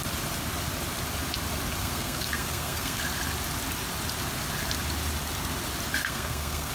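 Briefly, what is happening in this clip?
Steady rain falling, with scattered sharp ticks of drops striking hard surfaces.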